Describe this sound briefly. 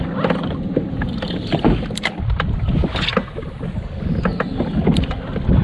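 Water lapping and slapping against a bass boat's hull, with scattered sharp clicks and knocks.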